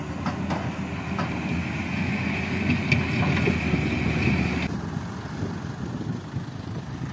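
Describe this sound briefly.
Diesel engines of heavy earthmoving machinery and a farm tractor running steadily.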